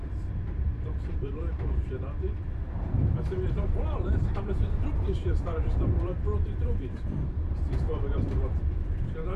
In Přerov two senior pigeon fanciers hopped on my train and started a whimsical chit-chat about their mutual passion in Silesian dialect. What a wonderful intervention into the bland, airplane-like setting of EC 104 'Sobieski', provided by two truly regional characters, breeding genuine ambassadors of a world without borders